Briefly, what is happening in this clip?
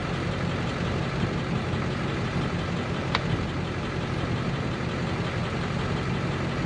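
A steady engine-like drone, as of a motor idling, that holds without change.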